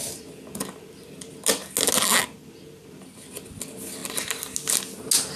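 Plastic shrink wrap on a cardboard booster box being handled and cut with scissors: scattered sharp clicks and a short rustle about one and a half seconds in.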